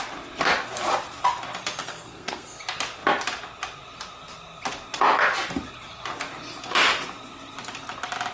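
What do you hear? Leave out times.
A plastic scoring tool scraped and pressed in short strokes across thick gloss paper, pressing grooves into the paper's edge. There are irregular scratches and taps.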